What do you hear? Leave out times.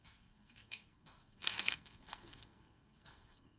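Dry agarwood chips and splinters rustling and clicking as a hand handles them and moves through the pile.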